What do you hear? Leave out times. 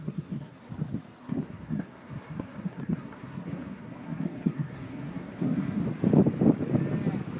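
Wind buffeting the microphone in irregular gusts over the rush and splash of water past the hulls of a small multihull sailboat under way at speed.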